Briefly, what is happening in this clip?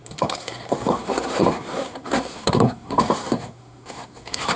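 Unboxing a plastic model kit.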